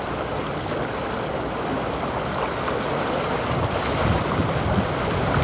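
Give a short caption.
Steady wash of sea water on the shore with wind noise on the microphone.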